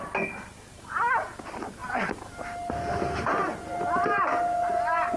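A man's wordless cries and yells of pain, broken by a few sharp knocks. A steady held tone comes in about two and a half seconds in and carries on under the cries.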